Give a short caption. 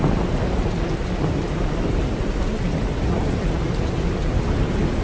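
Rainstorm ambience: a steady hiss of rain.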